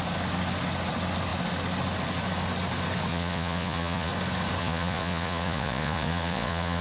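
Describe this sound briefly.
Rice combine harvester running steadily under load, a constant low engine hum with the even rushing noise of the cutting and threshing machinery.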